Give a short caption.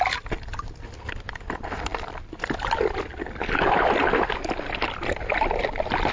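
Water and wet sand sloshing and splashing in a string of short bursts.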